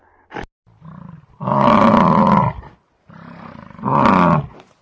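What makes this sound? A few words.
gorilla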